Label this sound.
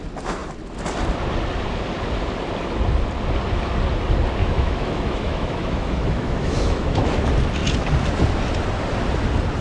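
wind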